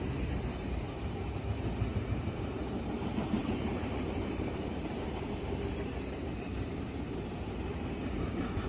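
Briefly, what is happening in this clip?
CSX freight train of autorack cars rolling past, its steel wheels running steadily on the rails.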